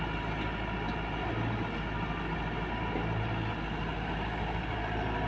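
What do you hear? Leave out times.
Diesel engines of an SDLG E680F crawler excavator and a farm tractor running steadily with a low hum while the excavator digs and loads soil.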